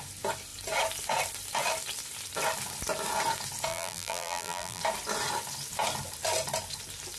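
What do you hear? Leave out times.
Minced garlic sizzling in hot ghee oil in a metal pot, with a spoon stirring it and clacking and scraping against the pot in two long runs of quick strikes.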